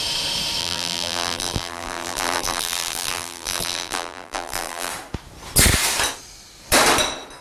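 Steady machine hiss, then from about two seconds in, repeated sharp clinks and clacks of glass jars and machinery on a honey jar-filling line.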